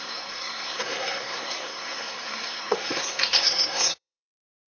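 Outdoor evening ambience: a steady soft hiss, with a few short high bird chirps and a light knock near the end, then the sound cuts off abruptly to silence about four seconds in.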